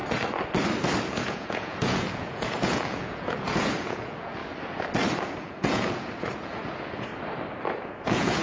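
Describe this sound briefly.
49-shot firework cake firing its tubes one after another.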